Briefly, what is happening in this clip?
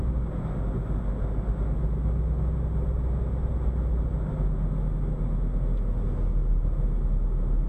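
Interior noise of a moving car picked up by a dash cam's built-in microphone: steady engine and road rumble.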